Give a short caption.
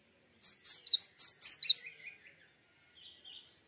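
Cinereous tit (gelatik batu) singing.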